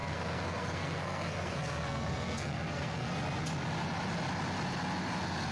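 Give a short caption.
Wheel loader's diesel engine running steadily with a low hum as the machine drives and works on the dirt road.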